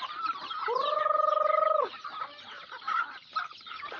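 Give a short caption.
A flock of chickens clucking and chirping constantly.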